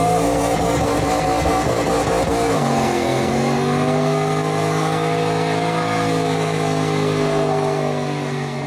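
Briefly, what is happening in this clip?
A car's engine held at high revs in a burnout, with tires squealing.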